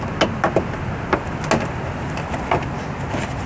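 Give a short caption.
Irregular sharp clicks and taps, about six, of a 2005 Toyota Camry's plastic front fender liner and retaining clip being pushed and fitted by hand.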